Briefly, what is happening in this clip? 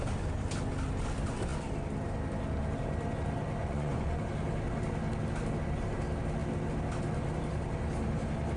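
Scania N230UD double-decker bus's five-cylinder DC9 diesel engine running steadily under way, heard from the upper deck along with road noise.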